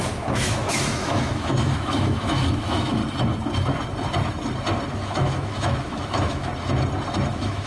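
Miele washing machine mid-wash on a 95-degree cycle: the drum turning, with wet laundry and water sloshing in irregular swishes and soft knocks over a low rumble.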